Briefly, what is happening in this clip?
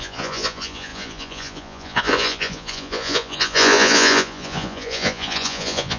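Close-up eating sounds: wet chewing and sucking of meat from a sauce-covered sheep's head, with tearing as gloved hands pull the head apart. They come in irregular bursts.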